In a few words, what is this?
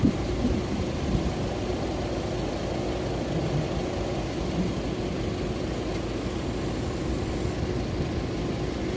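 car engine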